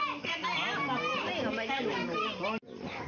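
Several voices talking over one another, some of them high-pitched, with no other sound standing out. The audio breaks off abruptly a little after two and a half seconds in, and speech carries on after the break.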